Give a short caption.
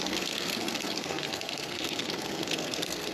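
Asparagus sizzling in hot oil in a frying pan on a propane camp stove: a steady, dense crackle of fine pops.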